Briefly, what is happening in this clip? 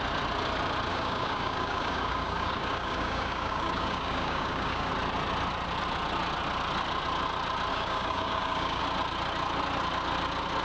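Diesel engine of a Caterpillar 416 backhoe loader idling steadily.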